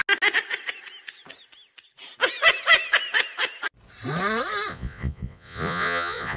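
Laughter in quick repeated bursts, followed by two longer breathy sounds that each rise in pitch.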